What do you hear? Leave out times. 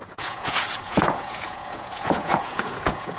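Field stones being set by hand into a wire-mesh gabion basket.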